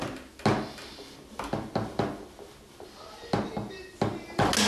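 Foosball play on an Ullrich Sport table: the ball being struck by the plastic figures and knocking off the table walls, with rods clacking. The knocks come at irregular intervals, and the loudest cluster falls near the end.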